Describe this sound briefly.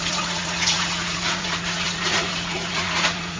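Kitchen tap water running faintly at a distance as snap peas are rinsed in their bag at the sink.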